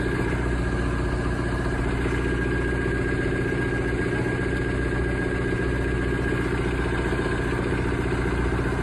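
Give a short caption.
2008 Ford Transit van's engine idling steadily after a cold start.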